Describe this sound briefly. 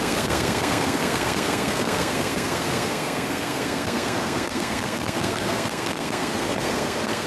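Steady rushing noise of ocean surf breaking, with scattered sharp crackles.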